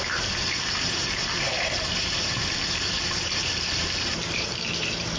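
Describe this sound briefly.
Steady sizzle of milkfish (bangus) frying in oil in a covered pan.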